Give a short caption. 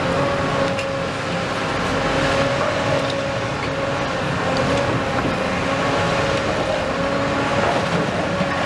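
Hydraulic demolition excavator running under load with a steady, slightly wavering whine, its sorting grab tearing at a brick wall, with scattered knocks and crunches of falling brick and rubble.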